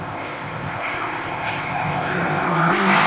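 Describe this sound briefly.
Rally car's engine revving hard, its pitch climbing and dropping with each gear change as it approaches.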